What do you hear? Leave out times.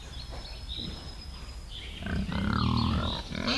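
Wild boars grunting and squealing, with several high, wavering squeals among shorter, lower grunts.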